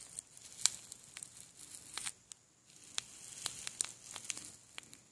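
Small plastic zip-lock bag of glitter handled in the fingers, giving faint, scattered crinkles and crackles.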